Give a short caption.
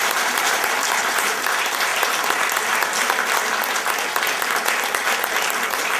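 Audience applauding, starting suddenly and holding steady.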